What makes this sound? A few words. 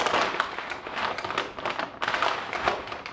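plastic packaging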